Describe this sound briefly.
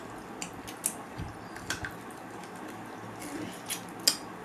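People eating rice, lentil dal and goat meat without talking: scattered sharp clicks and soft squishy chewing and mouth sounds at irregular intervals.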